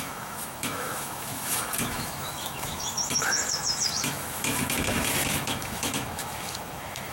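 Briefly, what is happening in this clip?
Hands gripping and shifting on steel pull-up bars, giving scattered sharp metallic clicks and knocks.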